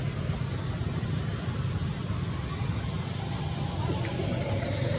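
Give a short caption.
Steady low rumbling background noise, with no distinct calls or knocks.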